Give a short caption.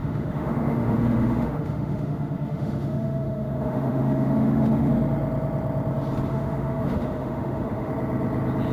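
Mercedes-Benz Citaro Facelift city bus engine idling steadily while stationary, with a low hum and a steady higher tone, swelling slightly a couple of times.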